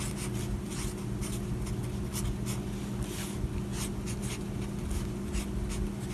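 Felt-tip marker writing on lined notebook paper: many short scratchy strokes, over a steady low hum.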